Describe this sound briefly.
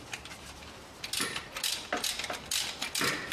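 Metal hand tools clicking and clinking at the timing-belt tensioner pulley of a Kia Rio's 1.4 engine while its bolts are undone.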